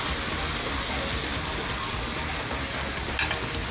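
Rabbit pieces in barbecue sauce sizzling steadily on a barbecue grill, with one sharp click a little over three seconds in.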